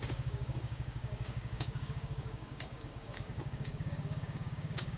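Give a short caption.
Crisp green mango being bitten and chewed.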